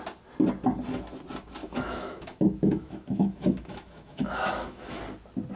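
Screwdriver tip scratching and tapping on plywood as it marks screw-hole positions through a wooden mounting plate: several short, sharp clicks, a pair about half a second in and a cluster from about two and a half to four seconds in.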